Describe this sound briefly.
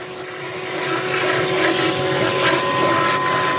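Hydrovac truck's vacuum sucking water-and-soil slurry up the dig tube from the hole.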